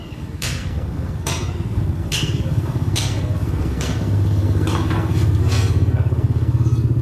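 A motor vehicle engine running with a fast, even pulse; it swells louder in the middle and eases off near the end. Sharp knocks and clicks come every second or so in the first part.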